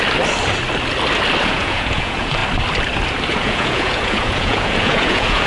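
Sea water sloshing and lapping close to the microphone, a steady rushing noise with no separate splashes standing out.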